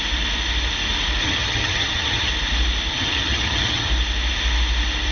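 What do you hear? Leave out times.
Wind rushing over a wing-mounted microphone above the steady drone of a light single-engine propeller plane's engine, as it descends on final approach to land.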